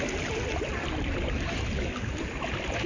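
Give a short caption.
Shallow seawater sloshing and splashing around people wading waist-deep, over a steady low rumble of wind on the microphone.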